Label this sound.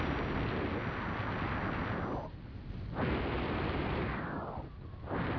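wind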